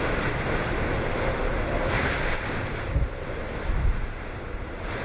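Typhoon wind and heavy rain: a loud, continuous rush of wind-driven rain with low rumbling wind buffeting on the microphone, and a stronger, hissier gust about two and a half seconds in.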